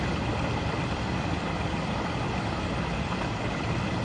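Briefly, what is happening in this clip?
Creek water running steadily over rocks, a continuous rushing.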